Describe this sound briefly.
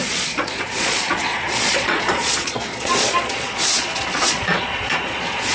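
Short-handled straw broom sweeping a carpeted floor: a run of uneven brushing swishes.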